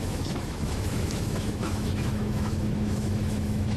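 Cabin sound of a 2011 NABI 40-SFW transit bus running, its Cummins ISL9 inline-six diesel giving a steady, even hum. Scattered rattles and clicks come from the bus interior.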